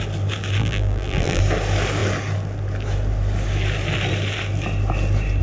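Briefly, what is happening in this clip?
Cloth rustling and scraping in short bouts as hands press and slide over cotton clothing and a mattress during a Thai stretching massage, over a steady low hum.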